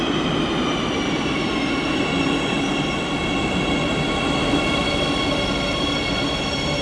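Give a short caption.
Madrid Metro Serie 8400 train arriving at the platform.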